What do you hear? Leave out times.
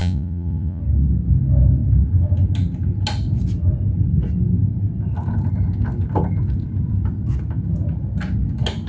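Irregular metallic clinks and taps of tools and engine parts being handled during engine assembly, over a steady low rumble.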